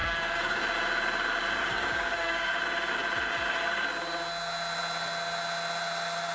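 Makita router spindle running on a DIY CNC mill: a steady high-pitched motor whine that drops a little in level about three and a half seconds in.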